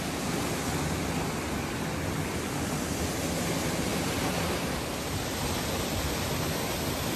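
Waterfall pouring down a rock face into a pool, a steady rushing of water that does not let up.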